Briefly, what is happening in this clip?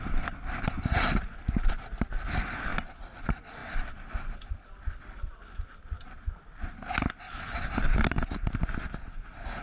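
Irregular clicks and knocks of footsteps and rattling kit, picked up by a body-worn camera on a player moving at pace, over indistinct voices.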